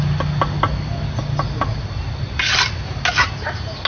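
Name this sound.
trowel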